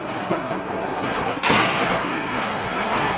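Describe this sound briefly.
Ice hockey play in an indoor rink: a steady noise of skating and play.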